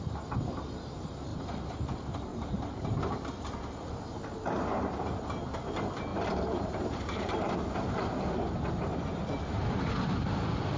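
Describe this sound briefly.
Airbus A320 jet engines on landing.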